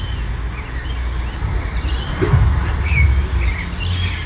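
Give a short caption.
Birds calling in many short chirps.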